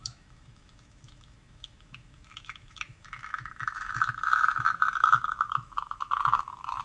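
Espresso running from a La Pavoni Europiccola lever machine's portafilter into a glass: scattered crackles and drips from about one and a half seconds in, then a steady hissing trickle that lasts until near the end. A single click sounds under half a second in.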